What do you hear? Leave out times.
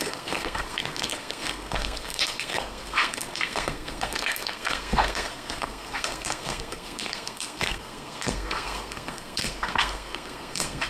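Thick, wet clear-glue slime, foamed with baking soda and citric acid, being squeezed, stretched and kneaded by hand.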